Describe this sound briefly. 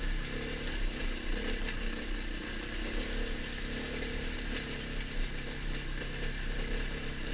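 Enduro dirt bike engine running steadily under way, with wind rumble on the helmet-camera microphone.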